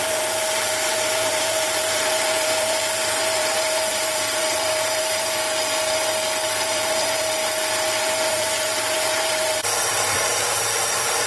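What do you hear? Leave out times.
Mini lathe running while turning a brass rod: steady motor and gear whine with machining noise.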